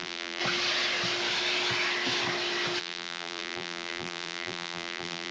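Ridgid wet/dry shop vacuum running steadily with a constant hum, its hose sucking dirt off the top of a fuel tank, with scattered small ticks of grit going up the hose.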